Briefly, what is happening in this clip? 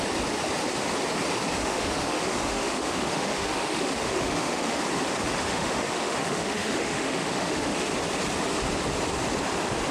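Fast mountain river rapids rushing steadily.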